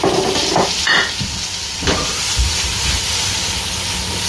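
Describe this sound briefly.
Salmon pan-frying in hot oil, sizzling steadily, browned to a bronze colour. A few sharp knocks and clatters cut through the sizzle.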